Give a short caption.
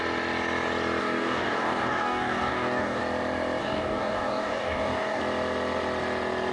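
Inboard engine of a small vintage wooden motor boat running steadily while the boat is underway, a loud, even drone with only slight changes in pitch.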